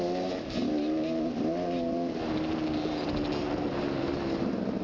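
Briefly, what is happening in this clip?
Dirt bike engine running under changing throttle.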